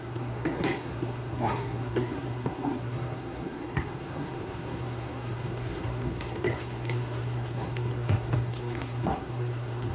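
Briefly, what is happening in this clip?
Wooden spatula stirring and scraping sliced onions in a nonstick frying pan, with irregular knocks of the spatula against the pan.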